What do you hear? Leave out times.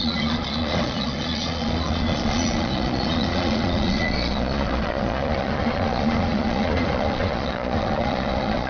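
Heavy earthmoving machines at work: a bulldozer and a dump truck's diesel engines running steadily, with high-pitched squealing and clanking of steel crawler tracks, while the truck raises its bed and tips out a load of broken stone.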